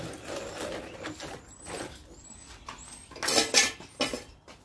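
A plastic tub holding liquid being scraped over concrete and set down in place, with a few louder knocks about three and a half to four seconds in.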